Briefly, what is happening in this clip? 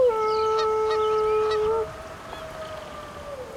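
A long, human-imitated wolf howl used to call wolves.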